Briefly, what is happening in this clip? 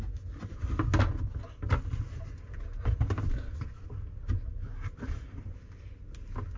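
Irregular clicks, knocks and rubbing of plastic dishwasher sump parts being pressed and twisted into place by hand in the bottom of a Kitchenaid dishwasher tub.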